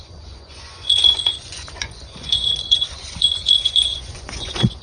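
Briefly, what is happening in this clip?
Insects chirping in a steady high trill.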